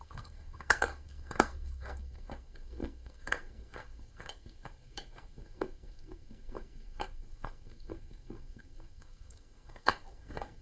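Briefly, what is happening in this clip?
Close-up chewing and crunching of dark grey edible clay: irregular crisp crunches as pieces are bitten and ground between the teeth, with no pause.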